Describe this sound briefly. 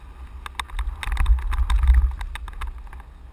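Mountain bike running fast down a rough dirt trail: tyres on dirt and loose rock, with frequent sharp knocks and rattles from the bike over bumps, heaviest in a few rough stretches. A steady low rumble of wind on the microphone runs underneath.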